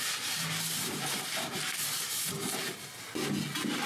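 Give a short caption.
A cloth rubbing and wiping over a refrigerator compressor and its copper tubing, with scuffs and occasional light knocks against the metal.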